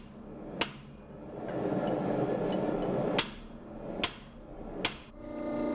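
Hand-hammer blows driving a steel drift through the eye of a hot steel hatchet billet on a swage block: five sharp metallic strikes, unevenly spaced. Near the end a steady machine hum takes over.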